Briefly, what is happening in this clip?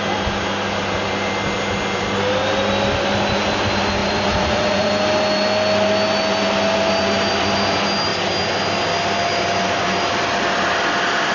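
Clicks and knocks of handling.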